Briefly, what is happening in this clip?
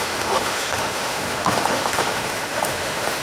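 Outdoor ambience: a steady hiss with a few sharp taps scattered through it.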